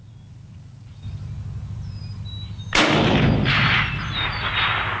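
A single shot from a Mosin-Nagant M91/30 PEM sniper rifle in 7.62×54mmR fitted with a Bramit suppressor, a sharp report about two and a half seconds in that rolls away in a long echo.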